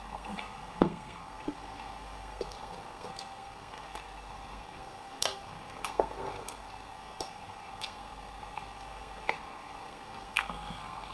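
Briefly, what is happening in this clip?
A person chewing and eating a slice of beef pepperoni pan pizza, with scattered short wet mouth clicks and smacks.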